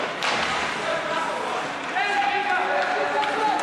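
Ice hockey game sounds in an arena: a sharp knock about half a second in, then players shouting from about halfway through, over the general noise of play.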